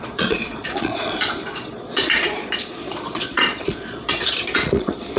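Irregular light clicks and clinks of clam shells and chopsticks being handled at a bowl of steamed shellfish.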